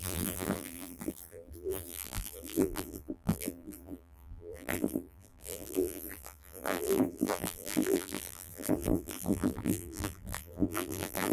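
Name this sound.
dove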